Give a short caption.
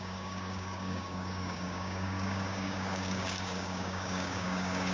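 Greenworks Pro 60-volt brushless 21-inch cordless push mower running with its blade spinning, cutting grass with the side discharge fitted.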